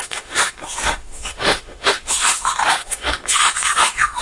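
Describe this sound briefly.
Close-miked crunching and chewing of hard coloured ice: a dense run of crisp cracks and crunches, with brief pauses between bites.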